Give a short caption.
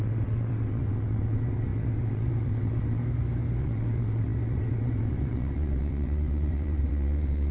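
Ship diesel engines running with a steady low rumble and hum.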